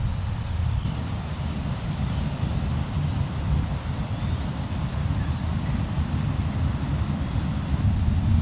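Charcoal fire under a wire grill grate of toasting bread: a steady hiss that comes in about half a second in and stops shortly before the end, over a low rumble of wind on the microphone.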